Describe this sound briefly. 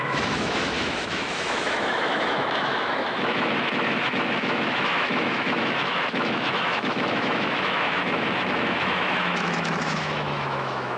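Battle sound over wartime air-attack footage.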